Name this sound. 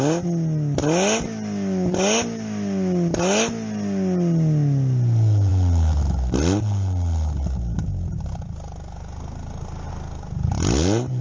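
car exhaust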